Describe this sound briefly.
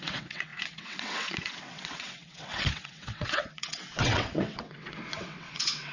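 A 1/4-inch hand ratchet clicking in short runs as the starter motor's mounting bolts are undone.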